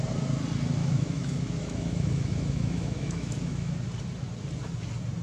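A motor engine running steadily, a continuous low hum with a hiss over it.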